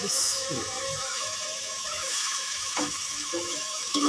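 Moong dal frying in spiced oil in an aluminium pot, sizzling steadily as water is tipped in and it is stirred with a slotted metal spoon, with a brief louder hiss about half a second in.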